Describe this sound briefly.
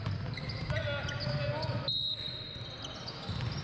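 Basketball game sounds on a hardwood court in a large hall: the ball bouncing, short high squeaks at intervals, and the indistinct voices of players and spectators throughout.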